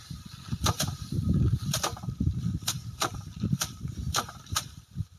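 Bundles of rice stalks being beaten by hand against slatted wooden threshing racks to knock the grain loose: sharp slaps on the wood about every half second to a second, some in quick pairs, over a low rumbling noise.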